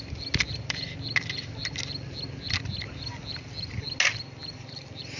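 Light clicks and taps of small plastic toy trucks being picked up and handled over a wooden plank, with one sharper click about four seconds in.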